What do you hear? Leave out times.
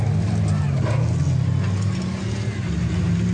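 Several small stock cars racing on a dirt track. Their engines rev up and down over and over, the pitch rising and falling as the cars pass along the straight.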